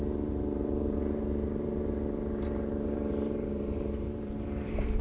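A motor running steadily, a drone of several held tones, with a few soft knocks near the end.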